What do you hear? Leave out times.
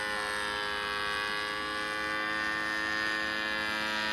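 Electric motor and propeller of a radio-controlled model airplane in flight, giving a steady buzzing hum.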